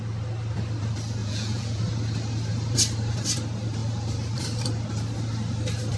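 A steady low hum, with a few brief soft rustles of hands handling wire and tape about two and a half and four and a half seconds in.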